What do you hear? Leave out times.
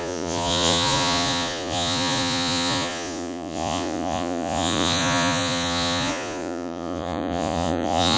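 Two-stroke gasoline chainsaw running at full throttle while cutting through a tree limb.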